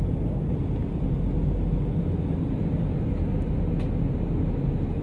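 Steady in-flight cabin noise of a jet airliner: turbofan engines and rushing air, an even, unbroken noise heaviest in the low range.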